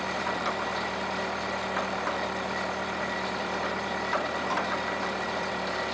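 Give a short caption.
The engine of a 1997 FHE EarthSaver 515 trommel screen running steadily with a constant mechanical drone.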